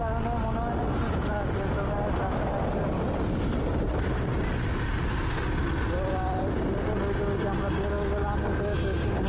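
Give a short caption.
Riding noise from a moving Yamaha motorcycle: a steady, loud rush of wind over the microphone mixed with the engine and tyre noise.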